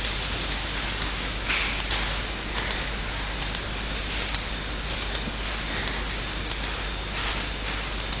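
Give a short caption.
Computer mouse button clicked over and over.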